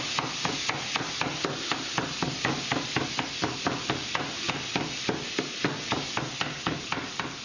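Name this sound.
meat chopper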